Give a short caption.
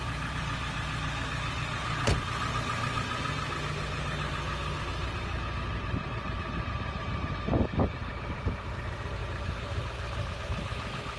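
The 7.3-litre Powerstroke V8 turbo diesel of a 2002 Ford F-250 idling steadily.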